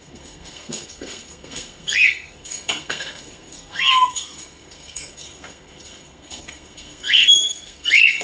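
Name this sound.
parrot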